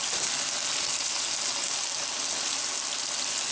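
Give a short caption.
Eggplant strips sizzling as they sauté in oil and masala in a pan: a steady hiss.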